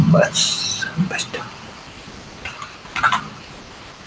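A person's voice, low and brief, in the first second, followed by a soft hiss, then a few faint clicks, the sharpest about three seconds in.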